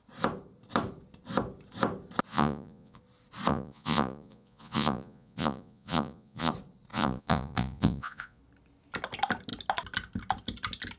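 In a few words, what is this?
cooking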